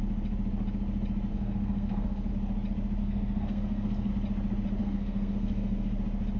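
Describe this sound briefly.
Peterbilt 389 semi truck's diesel engine running steadily at low speed while the truck drives. It is a constant low drone, heard from inside the cab.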